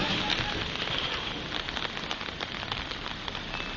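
Steady rain: an even hiss with many close drops ticking sharply.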